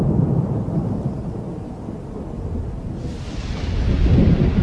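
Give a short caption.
Thunder: low rolling rumbles.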